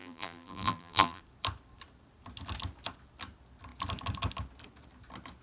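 Small, irregular metallic clicks and taps as a filed key blank is worked into the keyway of an old Corbin wafer padlock and an impressioning grip is fitted onto it.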